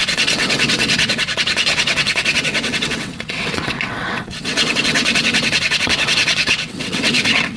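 Copper wire clasp rubbed quickly back and forth on the polishing side of a nail buffer block: a faint, rapid scratching of many strokes a second, with brief pauses about three and four seconds in. This is the final polishing stage that brings up the metal's lustre.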